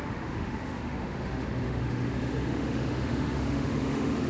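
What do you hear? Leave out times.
City street traffic.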